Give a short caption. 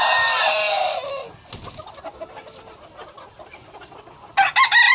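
Flock of young Siruvidai native roosters.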